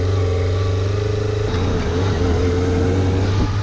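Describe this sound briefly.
Kawasaki ZXR250 inline-four motorcycle engine pulling away and accelerating through the gears. Its pitch climbs with the revs and drops at each gear change, several times over.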